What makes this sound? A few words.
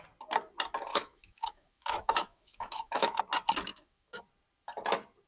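cordless drill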